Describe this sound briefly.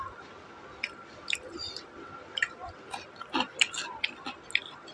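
Close, wet chewing and mouth clicks of a man eating rice and rajma by hand: a string of irregular short, sharp clicks, with a faint steady tone underneath.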